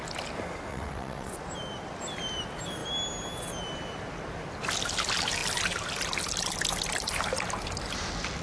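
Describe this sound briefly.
Water wrung from a soaked cloth trickling and splashing into a stone bowl.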